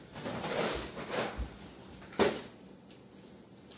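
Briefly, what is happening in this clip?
Grocery packages being handled and set down on a tile floor: scattered short knocks and clicks of boxes, cans and bottles, with bursts of crinkling packaging. Quiet voices come in now and then.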